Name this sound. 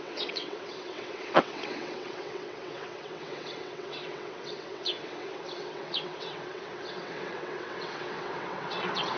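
insects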